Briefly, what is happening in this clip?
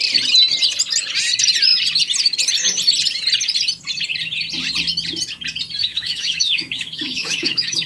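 Caged red-fronted serins singing together: a continuous run of fast, high, jingling twitters.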